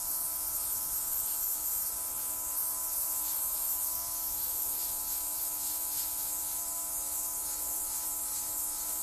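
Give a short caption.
Small battery-operated handheld airbrush running steadily, its motor buzzing under a hiss of air as it blows wet acrylic paint across the canvas.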